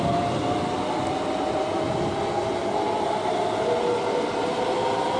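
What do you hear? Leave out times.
Great Northern electric multiple unit pulling out of the station, its traction motors giving a whine that rises slowly in pitch as it gathers speed, over the rumble of wheels on the track.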